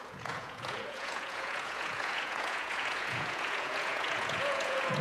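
Congregation applauding, starting about half a second in and building to steady clapping.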